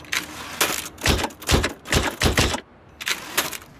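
Manual Hangul typewriter typing: typebars striking the paper in an irregular run of about nine sharp clacks, with a brief pause a little before the end.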